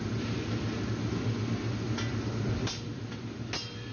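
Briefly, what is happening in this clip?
Steady low electrical hum and drone of submerged arc welding equipment running.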